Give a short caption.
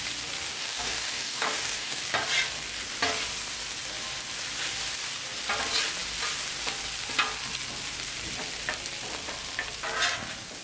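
Stir-fried noodles sizzling on a Blackstone steel flat-top griddle while metal spatulas scrape and clack against the plate, tossing and scooping the food. The sizzle gradually dies down, and the sharp spatula clacks come in irregular clusters throughout.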